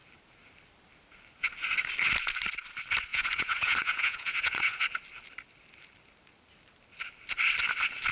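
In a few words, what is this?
camera housing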